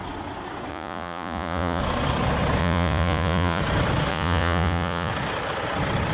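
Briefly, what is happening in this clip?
Semi-truck diesel engine idling steadily, a low rumble that swells and eases in level.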